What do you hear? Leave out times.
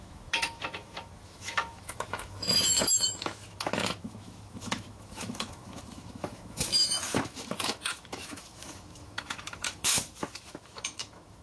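Metal tools and parts clinking and clanking as suspension bolts are worked on.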